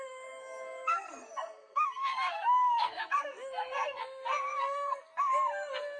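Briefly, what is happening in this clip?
Several dogs howling together: long, wavering howls at different pitches overlapping one another, broken by short yelps and barks.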